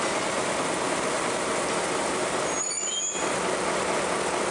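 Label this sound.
diesel locomotive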